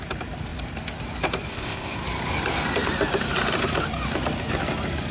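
A radio-controlled drag car's electric motor and gears whirring, with scattered clicks and rattles. It gets louder about two seconds in, then eases off.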